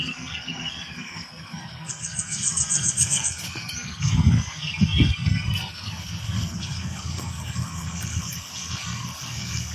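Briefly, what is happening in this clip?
Outdoor ambience with faint bird chirps and a short, very high, rapid trill, over a low rumble of wind and handling noise on the microphone.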